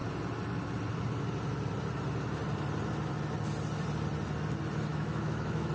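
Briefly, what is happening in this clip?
A truck's engine running steadily while it drives, heard from inside the cab, with road noise.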